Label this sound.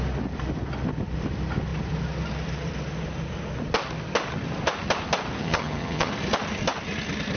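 siren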